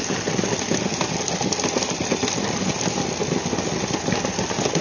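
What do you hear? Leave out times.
Water boiling hard in an idli steamer pot under cloth-lined idli plates, a steady rough rumble.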